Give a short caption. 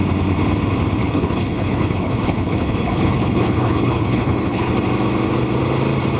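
Dirt modified race car's V8 engine running hard under racing throttle, heard from inside the cockpit. Its pitch climbs and falls as the throttle opens and closes.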